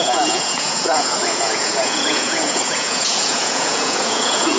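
Insects shrilling in a steady, unbroken chorus, with one constant high-pitched tone.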